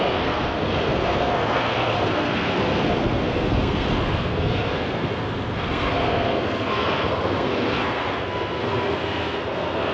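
Jet airliner's engines, a loud, steady rushing noise with faint whining tones that drift slightly lower in pitch.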